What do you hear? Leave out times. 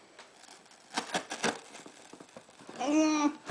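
A cardboard parcel box being opened and unpacked: scattered clicks and rustles of the box and its tape.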